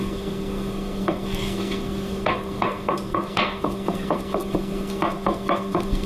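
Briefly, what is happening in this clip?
Kitchen knife cutting a boiled parsnip on a plastic cutting board. A few single cuts come first.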